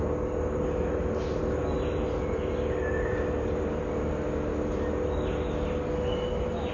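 Tropical forest ambience: a steady high insect drone over a low hum, with a handful of short falling chirps scattered through.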